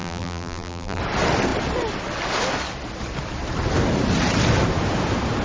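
Whitewater river rapids rushing and churning, swelling louder in surges from about half a second in.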